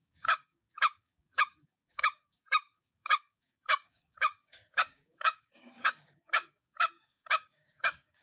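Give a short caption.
Green junglefowl lure call.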